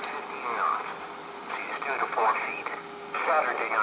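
A NOAA weather radio's small speaker playing a broadcast voice half-buried in static, the hiss swelling and fading as the reception comes and goes. Its antenna has broken off, so it barely holds a signal.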